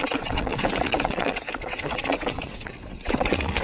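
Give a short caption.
Canyon Neuron:ON electric mountain bike rolling fast down a dirt forest trail: tyres crunching over dirt and roots with a dense, rapid rattle of the bike's parts over the bumps, swelling and dropping as the ground changes.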